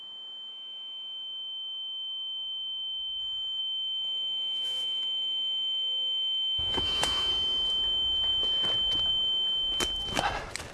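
A single steady high-pitched ringing tone, the ear-ringing effect of someone dazed by a blow to the head, swelling slowly louder and cutting off near the end. Rustling and crackling of dry leaves and twigs underfoot join about two-thirds of the way in.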